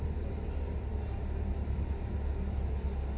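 Steady low rumble of a double-decker bus under way, heard from inside the bus: engine and road noise.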